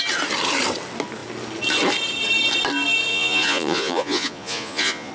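Long flat metal spatula stirring boiling rice in a large aluminium pot, scraping and knocking against the pot at irregular moments.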